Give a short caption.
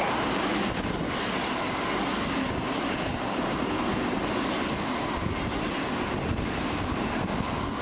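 A Kintetsu train passing through the station without stopping, loud, its wheels clattering rapidly over the rail joints.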